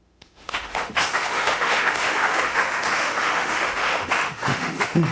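Audience applauding: the clapping breaks out about half a second in, holds steady, and dies away near the end.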